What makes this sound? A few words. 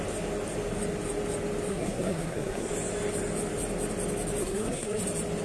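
pen on paper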